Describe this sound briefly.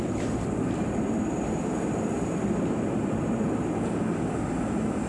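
Helicopter hovering overhead during a heavy lift, its engine and rotor making a steady drone.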